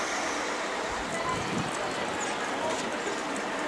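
Steady outdoor car-park and street ambience from a film played back over a hall's sound system, with faint voices in it.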